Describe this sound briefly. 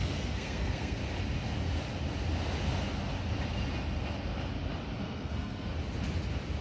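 Long string of autorack freight cars rolling past close by: the loud, steady rumble of steel wheels on rail.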